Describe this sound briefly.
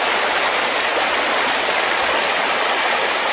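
Steady, soft rushing noise like flowing water, even and unbroken.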